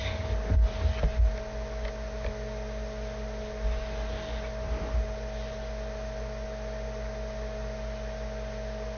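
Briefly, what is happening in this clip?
Steady electrical hum.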